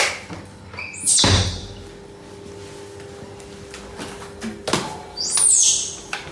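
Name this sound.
monkey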